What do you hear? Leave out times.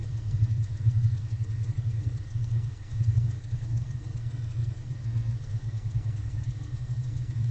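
A barn owl moving about inside a wooden nest box.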